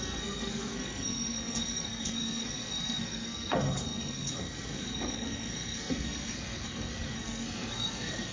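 Holztek CNC panel saw running: a steady machine hum with a high whine, a few light clicks, and one loud clunk about three and a half seconds in as the stack of boards is fed.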